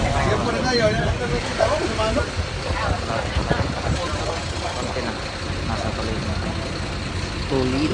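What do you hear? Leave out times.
Bus engine running with road and rattle noise, heard from inside the passenger cabin.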